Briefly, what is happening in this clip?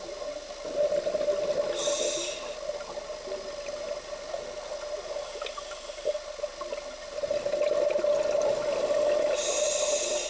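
A scuba diver breathing through a regulator underwater.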